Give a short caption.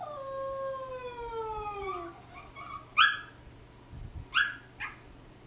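Huskies howling over and over.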